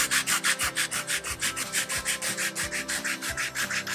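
Sandpaper rubbed by hand over a rubber tire sidewall in quick back-and-forth strokes, about six a second. The rubber around a sidewall cut is being roughed up as the bonding surface for a repair patch.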